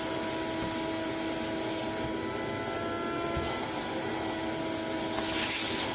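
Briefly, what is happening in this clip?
Tub vacuum cleaner running with a steady motor whine while its crevice nozzle is rubbed over dusty foam and plastic vacuum-cleaner parts.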